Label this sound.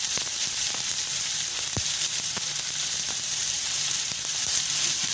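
frying food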